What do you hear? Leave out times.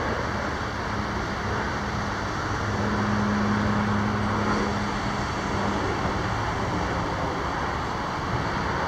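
Steady road traffic: a continuous rush of passing vehicles, with low engine hum that swells and fades as they go by.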